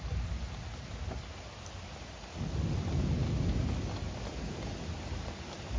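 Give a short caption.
Thunderstorm: steady rain falling.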